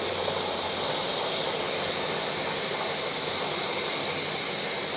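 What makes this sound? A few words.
milling machine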